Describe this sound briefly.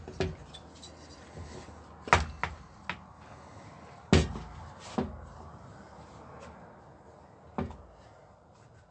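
Tools and a partly dismantled chainsaw body knocking and clattering against a metal workbench as they are handled: a string of separate sharp clacks.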